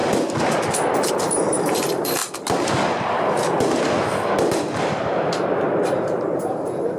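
Gunshots from rifles on a firing range: sharp reports at irregular intervals, the loudest about two seconds in and near the end, over a steady background noise.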